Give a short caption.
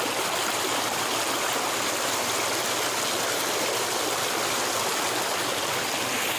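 Floodwater flowing fast across a flooded paved path and spilling through a gateway, a steady rush of water noise.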